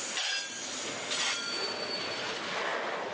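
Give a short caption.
Freight train wagons passing close by: steel wheels rolling and clattering over the rails in a steady loud rumble, with brief high-pitched wheel squeals now and then.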